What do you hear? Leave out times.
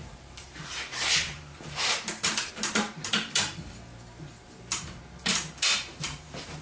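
Irregular clicks, knocks and rattles of a paramotor's cage hoop and spar sections being fitted together by hand, a few strikes loud and briefly ringing.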